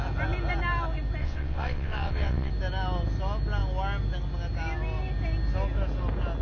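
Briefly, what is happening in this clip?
Helicopter engine and rotor noise heard from inside the cabin: a steady low drone with a few steady whining tones over it.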